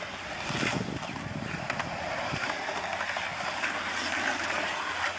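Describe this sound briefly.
Skateboard wheels rolling on smooth concrete, a continuous rolling rumble broken by a few sharp clacks of the board hitting the ground.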